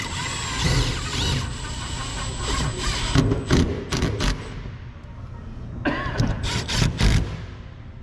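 Cordless drill/driver driving fasteners into a steel sign bracket. It runs in two bursts, a long one of about three seconds early on and a shorter one near the end, with a few sharp clicks between them.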